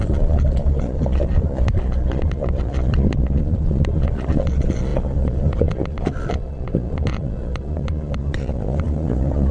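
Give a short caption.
Wind buffeting an action camera's microphone as a loud, steady low rumble, with many small clicks and knocks from the rod, reel and landing net being handled while a fish is played.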